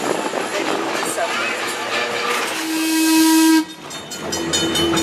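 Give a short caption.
Open-air electric trolley car running on its rails, with a steady rumble and rattle of wheels and motors.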